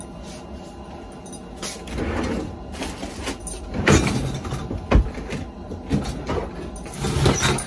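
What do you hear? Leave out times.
Scattered clicks and knocks of things being handled.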